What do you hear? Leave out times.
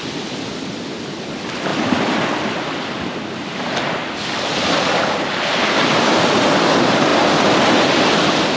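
Small surf breaking and washing up a sandy beach.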